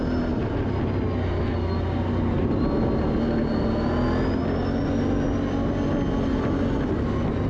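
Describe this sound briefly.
A vehicle engine running under load, its pitch rising and falling with the throttle over a loud, steady rumble.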